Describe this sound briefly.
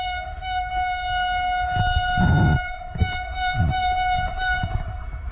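Vande Bharat Express train horn sounding as the train approaches down the line: a short toot.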